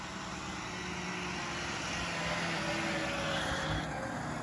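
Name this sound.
garbage truck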